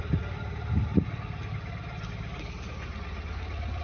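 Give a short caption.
Tata Ace Gold pickup's engine running at a steady idle.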